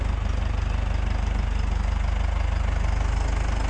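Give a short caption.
Tractor diesel engine running steadily close by.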